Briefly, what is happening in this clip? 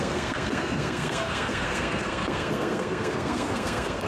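Railroad passenger coach and cabooses rolling past close by, their steel wheels clattering on the rails with frequent sharp clicks.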